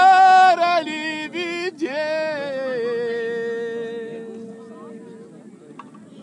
Obelių seniūnija, Lithuania - old russian man
old russian man
8 August